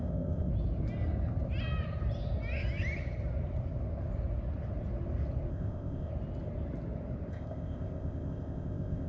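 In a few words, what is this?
ambience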